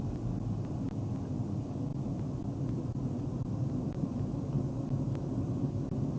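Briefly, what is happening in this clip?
Steady engine drone and road rumble inside a moving car's cabin, cruising at an even speed.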